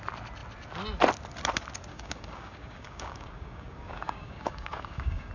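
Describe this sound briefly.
A flock of domestic pigeons moving about on gravel, quiet overall.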